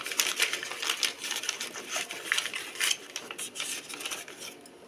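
A fast, irregular run of sharp clicks and taps, thinning out and fading near the end.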